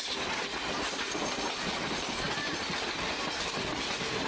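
Passenger train coaches running close alongside, heard from the open doorway of a moving train: a loud, steady rush of wheels and air, with a rapid clatter of wheels on the rails.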